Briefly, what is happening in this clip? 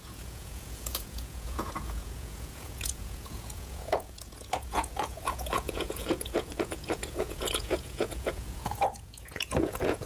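Close-miked eating of white Turkestan clay chunks coated in wet clay paste: dense crackling crunches from biting and chewing the clay, mixed with wet, sticky mouth sounds from the paste.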